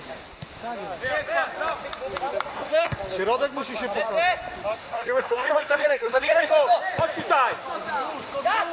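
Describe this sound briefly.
Voices of footballers and onlookers calling and shouting around the pitch, several at a time, with no clear words.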